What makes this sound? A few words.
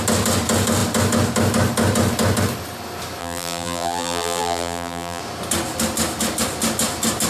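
turret punch press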